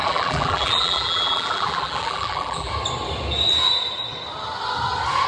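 Indoor volleyball rally: sneakers squeaking on the gym floor and the ball thumping, over a steady background din.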